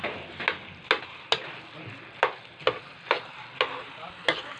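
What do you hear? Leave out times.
A utensil stirring and scraping thick glutinous-rice biko mixture in a metal pan.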